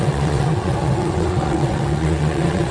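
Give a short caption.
Loud, steady roar of the HSBC Rain Vortex, a tall indoor waterfall plunging into its basin, with a few steady low tones underneath.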